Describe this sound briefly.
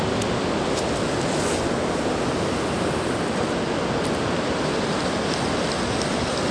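Steady rush of a fast-flowing river, an even unbroken noise of moving water.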